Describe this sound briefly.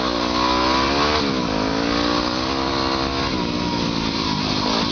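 2010 Yamaha WR250R's 250 cc single-cylinder four-stroke engine being ridden on a dirt trail, its revs rising and falling over and over as the throttle is worked and gears change.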